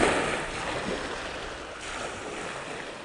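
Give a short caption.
Surf washing on the shore.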